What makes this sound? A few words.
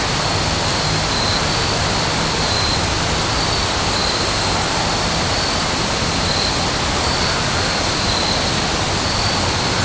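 insect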